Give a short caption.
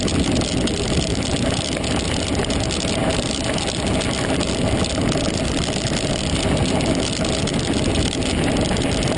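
Mountain bike rolling fast downhill on a gravel dirt road: a steady, loud rumble of the tyres on gravel and the rattle of the bike, mixed with wind on the camera microphone.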